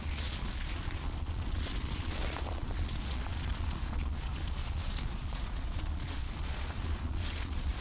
path of seasons, july meadow, piramida - tall grass lying, walking